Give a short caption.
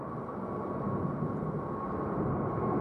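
Boeing 777-200ER's twin Pratt & Whitney turbofan engines at climb power just after takeoff.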